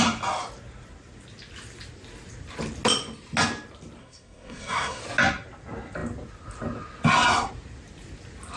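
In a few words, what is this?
cutlery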